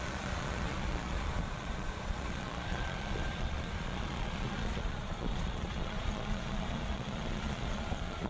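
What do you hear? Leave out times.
Engine rumble with road and wind noise inside the driver's cab of a moving bus.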